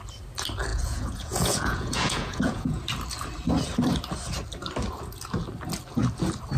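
Close-up eating sounds: wet chewing and lip smacks, with rice and curry being mixed by hand. They come as many short, irregular clicks.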